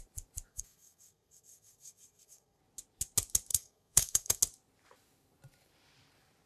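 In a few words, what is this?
sieve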